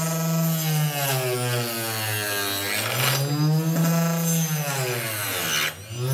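Homemade table saw driven by a 12 V 775 DC motor cutting a strip of heavy wood. The blade's whine drops in pitch as the motor slows under the cut, picks back up about three seconds in, and slows again through a second pass. Just before the end it dips briefly and then speeds back up.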